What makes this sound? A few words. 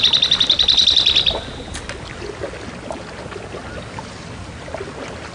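animal call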